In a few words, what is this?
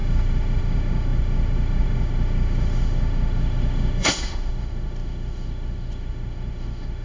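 shotgun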